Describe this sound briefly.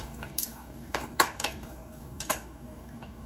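Kitchen work sounds: pans, utensils and dishes knocking and clattering at irregular intervals over a steady low hum.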